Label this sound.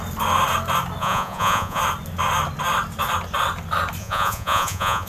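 chicken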